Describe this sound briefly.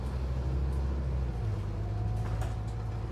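Scania CN230UD OmniCity double-decker bus heard from inside the passenger saloon, its five-cylinder diesel engine running as the bus drives along.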